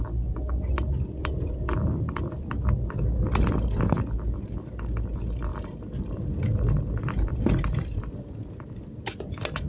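Road noise inside a moving car: a steady low rumble of engine and tyres, with frequent small clicks and rattles from inside the cabin that come thick and fast in the last few seconds.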